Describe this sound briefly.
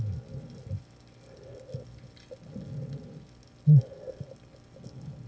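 Muffled underwater sound picked up through a camera's waterproof housing: irregular low rumbles and thuds from the diver's movements in the water.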